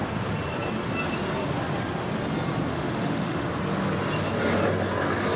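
Steady traffic noise of a busy city avenue, a constant hum of cars passing.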